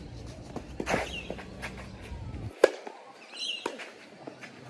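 Tennis balls struck with a racket during a rally on a clay court: a sharp pop at the start and another about two and a half seconds in, with fainter sounds of play between.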